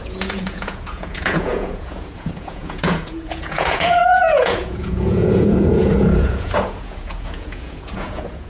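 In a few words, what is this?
cheetah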